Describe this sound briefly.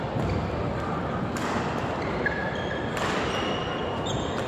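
Badminton play: rackets striking the shuttlecock in sharp cracks at irregular intervals, court shoes squeaking in short chirps, and thuds of footsteps on the court mat.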